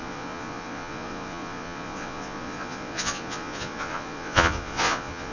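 A few sharp clicks and a knock as a test probe lead is unclipped from a signal generator and handled, bunched between about three and four and a half seconds in, over a steady background hum.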